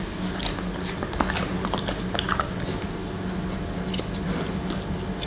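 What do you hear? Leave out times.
Grooming scissors snipping the fur around a dog's paw.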